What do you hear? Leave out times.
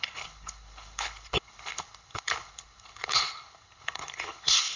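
Store-bought slime being peeled out of plastic containers and pulled and squeezed by hand, making irregular sticky clicks and snaps, over a faint steady low hum.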